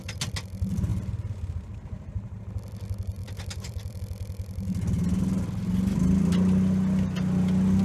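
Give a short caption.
Side-by-side utility vehicle's engine running at low speed with a pulsing rumble while towing.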